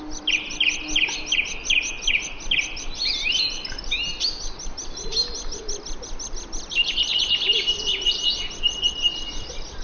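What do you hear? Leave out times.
Several songbirds singing at once, a dense mix of rapid trills and repeated high chirps.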